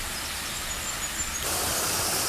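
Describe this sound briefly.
Songbirds chirping against quiet outdoor ambience.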